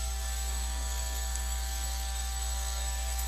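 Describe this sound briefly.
A steady electrical hum and hiss with faint fixed whining tones, unchanging throughout and with no hoofbeats, voices or crowd sounds.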